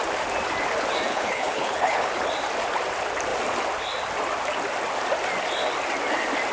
Klosterberg, Bad Berka, Deutschland - Beneath the Ilm Bridge #3
*Recording technique: ORTF.
*SOUND: Goose call, bird calls in separate channels, human activity, occasional vehicles.
The Ilm is a 128.7 kilometers (80.0 mi) long river in Thuringia, Germany. It is a left tributary of the Saale, into which it flows in Großheringen near Bad Kösen.
Towns along the Ilm are Ilmenau, Stadtilm, Kranichfeld, Bad Berka, Weimar, Apolda and Bad Sulza.
In the valley of Ilm river runs the federal motorway 87 from Ilmenau to Leipzig and two railways: the Thuringian Railway between Großheringen and Weimar and the Weimar–Kranichfeld railway. Part of the Nuremberg–Erfurt high-speed railway also runs through the upper part of the valley near Ilmenau.
*Recording and monitoring gear: Zoom F4 Field Recorder, RODE M5 MP, Beyerdynamic DT 770 PRO/ DT 1990 PRO.
Landkreis Weimarer Land, Thüringen, Deutschland, 12 May 2020, 15:49